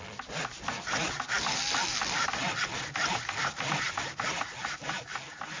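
Tools working wood: a quick run of scraping and rasping strokes with sharp taps and knocks in between, dying away near the end.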